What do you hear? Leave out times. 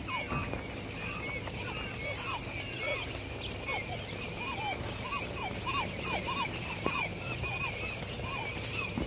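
A brooder full of quail chicks peeping.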